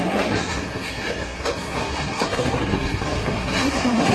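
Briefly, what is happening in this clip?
Freight cars of a short train rolling past at about 55 mph.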